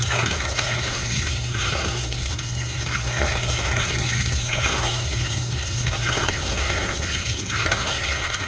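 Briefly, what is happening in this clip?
Water sloshing and splashing inside a washing machine drum as the wet clothes churn.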